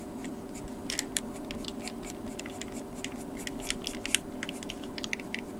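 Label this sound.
colored pencil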